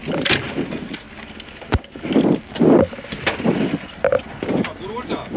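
Indistinct low voices inside the stopped rally car's cabin, with a single sharp click a little over one and a half seconds in.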